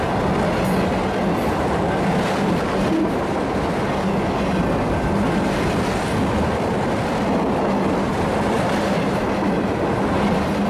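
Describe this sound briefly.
Autorack cars of a CSX freight train rolling past: a steady rumble of steel wheels on rail with occasional clicks.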